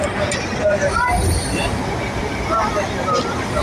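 Mercedes-Benz intercity coach pulling into a parking bay, its diesel engine a low, faint rumble, with scattered distant voices.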